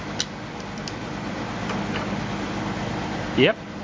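A few small plastic clicks as a Toyota Echo airbag clock spring's housing and connector are worked apart by hand, over a steady background hum; a short spoken "yep" near the end.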